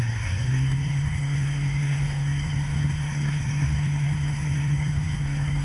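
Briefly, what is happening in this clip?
Light aircraft engine and propeller running steadily through a landing.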